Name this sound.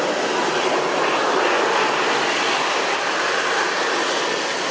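ambient noise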